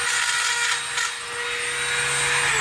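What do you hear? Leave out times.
Corded Dremel rotary tool grinding on the back of a bleached goat skull, sanding off leftover yellow grease staining: a steady high whine with rough grinding noise.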